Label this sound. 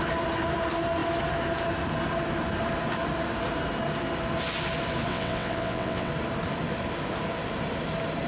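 freight train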